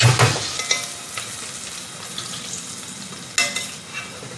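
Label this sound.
deep frying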